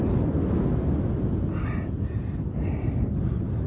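Wind buffeting the microphone, a steady low rumble, with two faint brief sounds about two seconds in and near three seconds.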